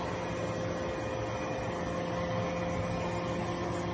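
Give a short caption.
Hydraulic metal-chip briquetting press running as its ram compresses swarf: a steady hum with a whine from the hydraulic pump that fades and returns.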